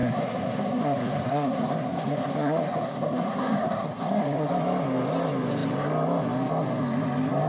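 Several motorcycle engines running at low revs as the riders crawl along in a slow race, the pitch wavering up and down with small throttle changes.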